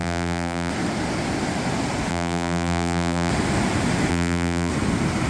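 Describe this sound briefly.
Sea waves breaking on a sandy beach.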